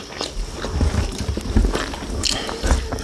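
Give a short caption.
Eating sounds: chewing, and fingers tearing chicken and picking up rice from a metal tray.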